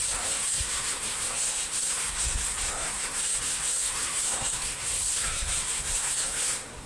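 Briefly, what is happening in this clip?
Chalk writing being wiped off a blackboard.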